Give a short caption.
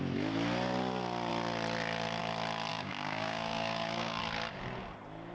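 2015 Can-Am Renegade 1000's V-twin engine barking through a dual Two Brothers exhaust, revving hard and dropping back again and again under full-throttle bursts.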